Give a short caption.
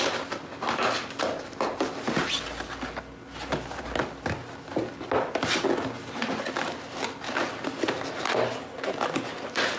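Light blue paperboard box being folded into shape by hand: irregular creasing snaps and rustles of stiff card.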